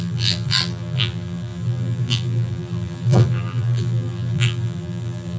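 Small wet clicks and lip smacks from a person tasting hot sauce off a spoon, with one sharper knock about three seconds in, over a steady low hum.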